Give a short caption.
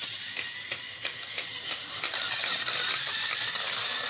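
Battery-powered plastic toy locomotive running off the track while lying on its side: its small motor and gears give a steady whirring rattle with a rapid, even clicking.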